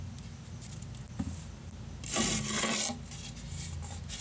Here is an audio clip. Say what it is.
Sound effects > Objects / House appliances
PLASTICMISC plastic plates rubbing sliding each other NMRV FSC2
Bamboo dishes sliding each other rubbing dry echo sound plastic
Plates, Bamboo